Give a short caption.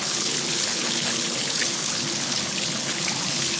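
Small floating fountain in a reflecting pool.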